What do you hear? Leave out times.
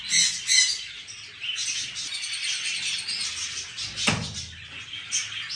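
A room of caged small parrots calling together.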